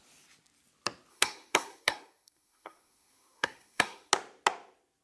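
Mallet striking a four-prong stitching chisel, punching stitching holes through tooled leather and hair-on cowhide. Sharp knocks in two rapid groups of four, with a light tap between the groups.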